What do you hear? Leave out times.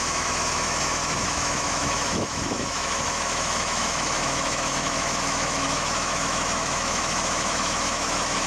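Case 1085B wheel excavator's Detroit six-cylinder turbo diesel engine running steadily while the boom and bucket are worked. Its note shifts pitch a few times as the hydraulics load it.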